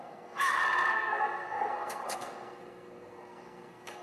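A dog gives a loud, drawn-out cry about half a second in, holding one pitch and fading over a second or so. A couple of short, sharp sounds follow.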